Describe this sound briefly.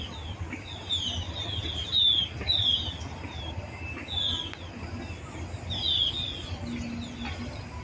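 A flock of sunbirds calling faintly: short, high chirps that fall in pitch, often in twos and threes, repeated on and off throughout.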